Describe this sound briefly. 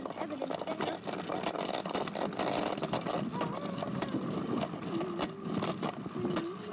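Bicycle being ridden, a steady rattling noise full of small clicks and knocks.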